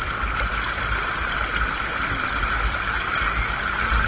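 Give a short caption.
Shallow stream rushing over stones.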